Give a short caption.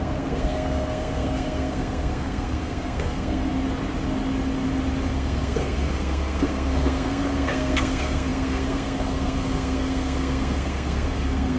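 Komatsu PC130 hydraulic excavator's diesel engine running steadily under digging load, its pitch shifting slightly as the hydraulics work.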